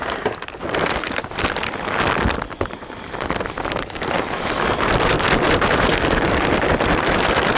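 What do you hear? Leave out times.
Plastic potting-soil bag crinkling and rustling as gloved hands scoop and pour soil into a stone container, with soil pattering and scraping.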